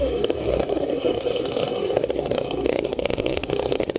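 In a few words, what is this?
moped engine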